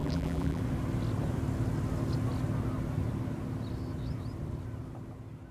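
Steady low drone of ship engines from the tug and car carrier, with a few faint bird chirps; it fades out near the end.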